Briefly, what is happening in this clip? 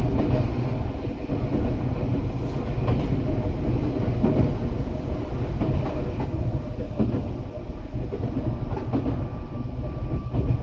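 Eidan (Tokyo Metro) 8000 series electric train running, heard from inside the car.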